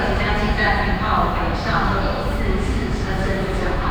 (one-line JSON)
{"title": "臺中火車站, Taichung City - At the station platform", "date": "2017-04-29 19:33:00", "description": "At the station platform, Station information broadcast, Train arrived at the station", "latitude": "24.14", "longitude": "120.69", "altitude": "79", "timezone": "Asia/Taipei"}